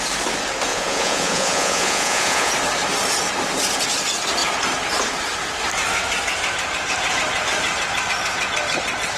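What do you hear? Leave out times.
GM G22 diesel locomotive running slowly on a shunting move, its engine growing louder as it approaches, with wheels clicking over the rails.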